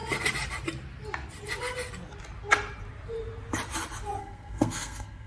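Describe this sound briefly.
Large kitchen knife slicing on a wooden cutting board, the blade knocking against the board.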